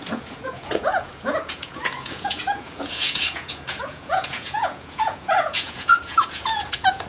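Young puppies, about four and a half weeks old, whining and whimpering in a string of short, high cries.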